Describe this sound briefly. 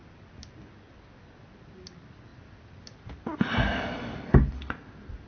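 Small fine-pointed scissors snipping loose dubbing fibres off a tied nymph: faint, scattered sharp clicks.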